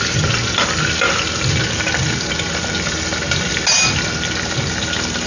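Green chillies, onion and cumin sizzling in hot oil in a pressure cooker while being stirred, with a few light clicks and one louder clank about three and a half seconds in.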